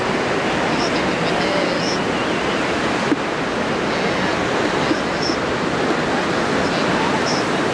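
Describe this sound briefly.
Ocean surf breaking and washing ashore, a steady rush of noise.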